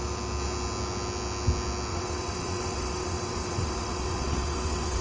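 Pen-style rotary tattoo machine with a cartridge needle running with a faint, steady hum as it draws a line into skin.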